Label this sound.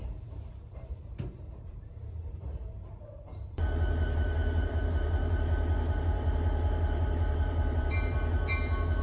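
diesel locomotive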